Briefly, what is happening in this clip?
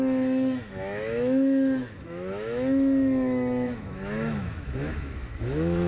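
Polaris Axys RMK 800 snowmobile's two-stroke twin engine revving up and holding at high revs under load in deep snow.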